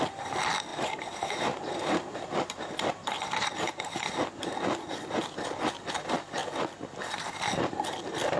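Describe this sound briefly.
Close-miked eating: wooden chopsticks clicking and scraping against a bowl rim as food is shovelled into the mouth, with constant fast clicking and crackling of chewing.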